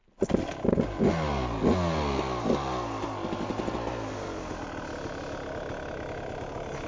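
Kawasaki KX250 dirt bike engine starting up about half a second in, revved with several quick blips of the throttle, then settling to a steady idle.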